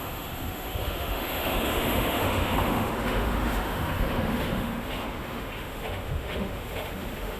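City street ambience recorded from a moving bicycle: a steady low rumble of wind on the microphone, a vehicle passing with a swell of noise about one and a half to three and a half seconds in, and scattered small clicks and ticks.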